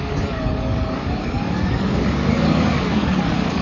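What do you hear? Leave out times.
Volvo recycling truck's diesel engine running as the truck creeps forward, a steady rumble.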